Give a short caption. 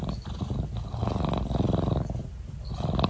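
Domestic tabby cat purring right against the microphone.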